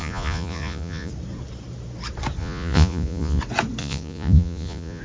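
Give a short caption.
Paper and card scraps being handled and slid about on a craft table.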